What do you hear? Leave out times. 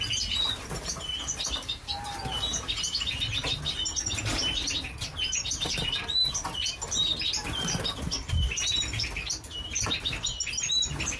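Canaries in breeding cages chirping and calling, with short rapid trills now and then and the flutter of wings as they hop between perches.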